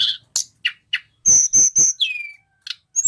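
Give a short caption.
Male hill blue flycatcher (tledekan gunung) singing: bursts of rapid, high whistled notes and trills, sweeping up and down, with sharp clicks between them.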